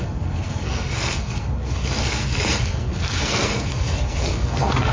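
Plastic stretch wrap and foil bubble packaging crinkling and rustling in a string of short bursts as hands pick at and peel packing tape on a wrapped parcel. The loudest rustle comes about three and a half seconds in.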